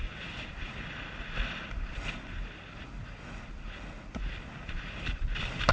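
Horse galloping on grass, its hoofbeats thudding under steady wind rush on a helmet camera's microphone. About five and a half seconds in, as it reaches a fence, two sharp knocks come close together, the loudest sounds here.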